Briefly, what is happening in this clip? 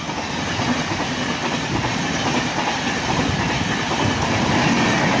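An electric-hauled passenger express passing at speed.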